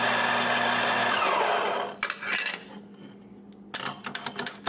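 Rancilio KRYO 65 commercial espresso grinder's 450-watt motor and 64 mm flat burrs grinding with a steady whir and hum, then switched off and winding down about one and a half seconds in. A couple of clacks follow, and from about four seconds in comes a fast run of clacks from the doser lever being flicked.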